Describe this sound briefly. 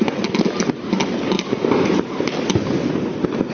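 Diwali firecrackers and fireworks going off all around without pause: a dense, continuous crackle of many small bangs, with louder single blasts now and then.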